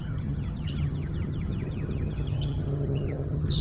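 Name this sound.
birds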